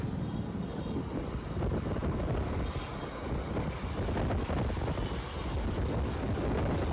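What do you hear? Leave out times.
Wind buffeting the microphone while riding through street traffic on an open vehicle, with vehicle and road noise underneath. Loud and steady throughout.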